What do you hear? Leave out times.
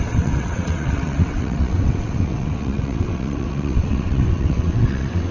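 Izu Kyuko 2100 series 'Resort 21' electric train pulling away from the platform.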